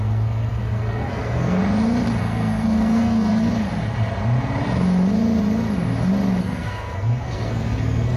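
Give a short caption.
Turbo diesel pickup truck engine at full throttle pulling a weight-transfer sled.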